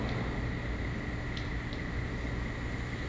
Late night on the street, Traffic sound, Seafood Restaurant
23 April, ~02:00